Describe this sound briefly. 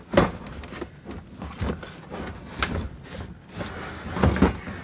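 Hard plastic storage box of pegs and hardware being lifted and wedged into a caravan front locker: a string of irregular knocks and scrapes of plastic against the locker walls as it is worked into a tight space.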